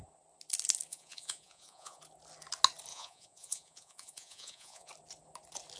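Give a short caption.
Blue glitter slime being squeezed out of its soft plastic pot and squished between the fingers, making an irregular run of crackles and clicks.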